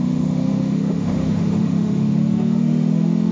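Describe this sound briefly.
Aprilia RS660's parallel-twin engine through a Mivv Delta Race exhaust, pulling through the gears in city riding.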